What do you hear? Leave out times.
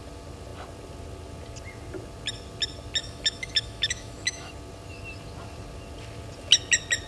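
Blacksmith lapwings calling.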